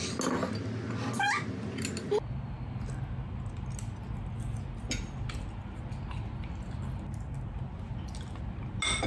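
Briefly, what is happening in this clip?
Tableware at a meal: chopsticks and a knife clinking against ceramic plates and bowls, a few sharp clinks.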